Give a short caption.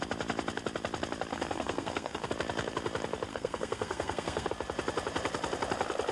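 Bell UH-1 ('Huey')-type two-bladed helicopter flying with an underslung load, its rotor beating in a rapid, even thudding rhythm.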